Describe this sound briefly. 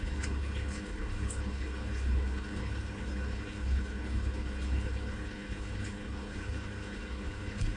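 Steady electrical hum from bench equipment, with an uneven low rumble and a few faint ticks, during hand soldering on a circuit board.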